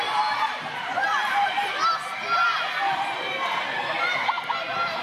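A crowd of children shouting and cheering on runners in a race, many high voices overlapping in a sports hall.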